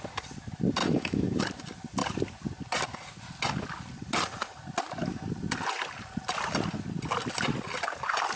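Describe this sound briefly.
Steel ice chisel jabbing down into a water-filled hole in lake ice.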